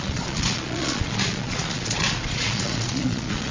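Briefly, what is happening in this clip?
Pages of a Bible being leafed through, an irregular scatter of short crisp rustles and taps, over a steady low hum and a faint murmur of voices.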